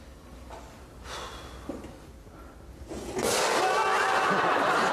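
A couple of faint knocks, then about three and a half seconds in a booby-trapped desk's smoke blaster goes off: a sudden, loud, steady rushing hiss as a cloud of white smoke pours out.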